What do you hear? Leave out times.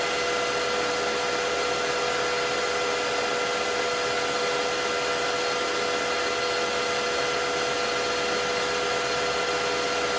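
A Precision Matthews PM-1440GT lathe with a VFD-driven motor spins up in its H3 gear range.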